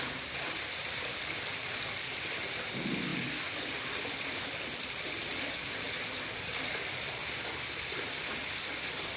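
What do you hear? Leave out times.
Steady high-pitched outdoor hiss like running water.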